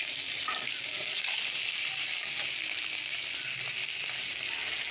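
Eggs sizzling in hot oil in a frying pan, with a few sharp clicks of a spatula against the pan as they are turned and lifted out.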